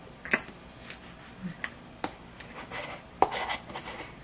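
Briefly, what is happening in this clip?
Metal spoon scraping and digging through cookies-and-cream ice cream in a cup: faint scratching with scattered soft clicks and taps, plus quiet mouth sounds of eating.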